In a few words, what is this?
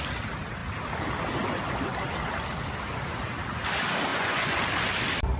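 waves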